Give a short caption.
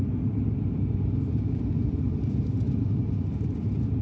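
Steady low rumble of a moving vehicle, heard from inside its cabin.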